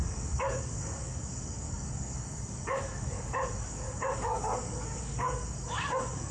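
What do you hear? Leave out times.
Dog barks, short and sharp, coming in irregular runs throughout. A steady high insect drone runs underneath.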